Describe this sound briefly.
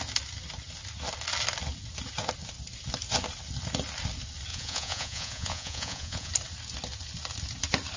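Meat sizzling on a wire grill rack over glowing embers: a steady high hiss with frequent sharp crackles and pops.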